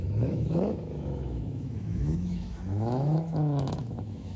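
Lowered Volkswagen Golf hatchback's engine revving as the car pulls away. The pitch rises and falls twice: a short rev about half a second in, then a longer, louder rev a bit past halfway, with a brief crackle at its peak.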